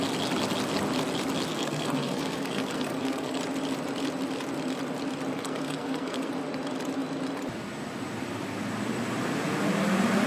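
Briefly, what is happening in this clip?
Porsche Taycan turning its wheels on a roller test stand: a steady mechanical hum with a held low tone.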